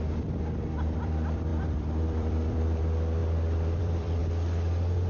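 Austin Champ's engine running steadily under way, a constant low drone, heard from aboard the open-topped vehicle.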